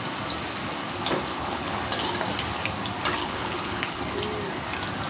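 Potato and cheese cutlets deep-frying in hot oil in a kadhai: a steady sizzle with scattered sharp crackles and pops, while a slotted metal spoon turns them in the oil.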